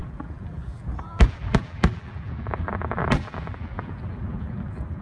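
Aerial firework shells bursting: four sharp bangs between about a second and a half and three and a half seconds in, the first the loudest, with a short spell of crackling just before the last.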